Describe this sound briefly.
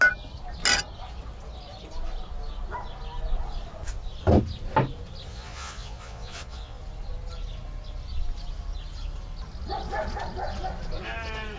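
Metal tongs and a ladle clinking against a metal cauldron while food is served and soup is ladled out, with liquid dripping.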